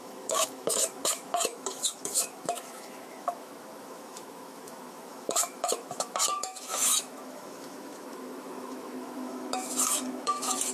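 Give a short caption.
A metal spoon scraping and clinking against a stainless steel mixing bowl, scooping out the last of a ground pork mixture. The scrapes come in four bursts of quick clicks separated by quieter pauses.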